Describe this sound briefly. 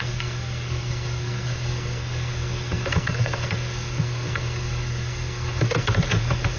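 Computer keyboard typing.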